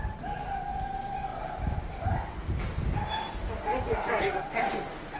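Dogs whimpering and whining in thin, wavering tones, over low rumbling handling noise.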